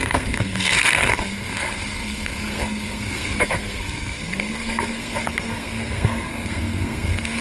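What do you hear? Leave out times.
Jet ski engine running under way, a steady hum that rises in pitch a few times as the throttle changes, under constant wind and water-spray noise.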